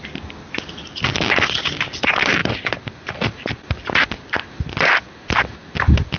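Handling noise from a handheld device being carried while its microphone is live: irregular clicks and knocks with rustling, scraping bursts. The two loudest bursts come between about a half and two and a half seconds in.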